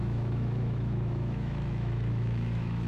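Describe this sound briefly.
Lawn mower engine running steadily at a constant speed, a loud, even low hum.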